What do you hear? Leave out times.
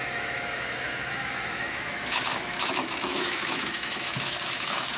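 Vacuum cleaner running steadily in slow passes over carpet, its motor hum unchanging.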